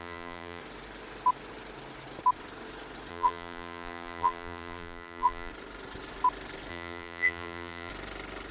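Film-leader countdown beeps: six short beeps one second apart, then a seventh beep an octave higher (the two-pop), over a steady hiss.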